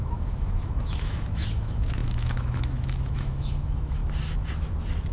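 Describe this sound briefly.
Crusty sourdough loaf crackling as hands squeeze and handle it, in clusters of sharp crackles, while small birds chirp in short runs in the background.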